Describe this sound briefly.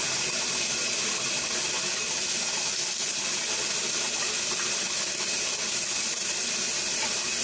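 Water boiling in a wok over a gas burner, a steady bubbling hiss.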